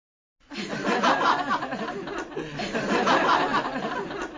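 A man laughing loudly in a long, wavering chuckle, starting about half a second in after dead silence.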